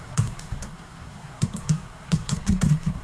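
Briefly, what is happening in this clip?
Typing on a computer keyboard: irregular keystrokes in quick runs.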